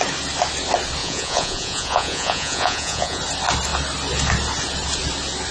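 Chalk writing on a blackboard: about a dozen short, irregular taps and scratches as numbers are written, over a steady low hum.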